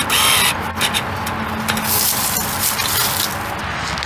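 A serrated hand digger scraping and chopping into loose sandy soil in short, irregular strokes, after a brief high tone near the start.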